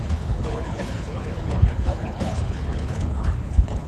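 Indistinct distant voices of people talking across an open field, with an irregular low rumble underneath.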